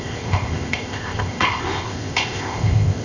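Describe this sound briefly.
Kitchen utensils clinking and knocking against cookware, as in stirring and handling pots and dishes. There are a dozen or so irregular strikes.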